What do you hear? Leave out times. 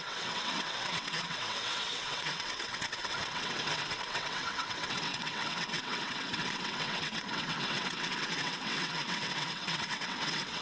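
Steady running noise of a model train heard from a camera car riding on the track: wheels rattling along the rails, with a constant thin whine.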